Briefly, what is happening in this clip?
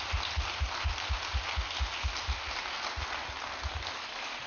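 Audience applause.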